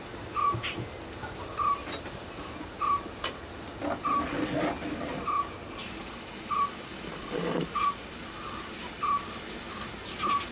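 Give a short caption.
Birds calling.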